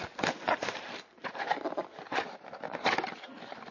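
Plastic shrink wrap being torn and crinkled off a trading-card box, with the cardboard box being handled. It comes as a run of irregular crackling rustles.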